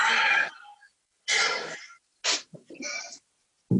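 A man breathing hard through a kettlebell exercise: about five short, forceful exhales a second or so apart.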